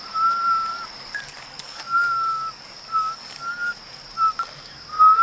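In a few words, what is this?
whistling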